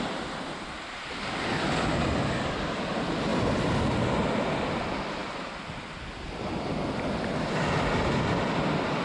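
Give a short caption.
Small waves breaking and washing up a beach of fine pebbles.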